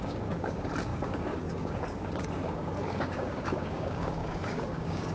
Müggelsee, Köpenick, Berlin, Deutschland - pier ambience
sitting on the pier in the early autumn sun, at Müggelsee near Berlin
(Sony PCM D50)
Berlin, Germany, 25 September 2016